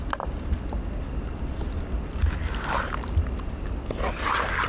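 Wooden spatula stirring and scraping thick beef roast in an earthen clay pot, in two short bouts, after a single sharp knock about a third of a second in.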